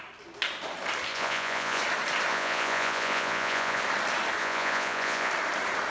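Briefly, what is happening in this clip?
Audience applause: a few scattered claps.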